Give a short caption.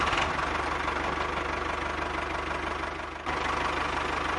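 Miniature DIY tractor running steadily: a continuous engine-like drone with a low pulsing beat and a held whine.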